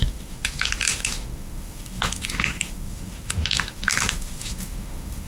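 Pen tip drawing short strokes on a clear sheet: clusters of crisp scratchy scrapes and taps, with the sharpest couple of clicks about two and a half seconds in.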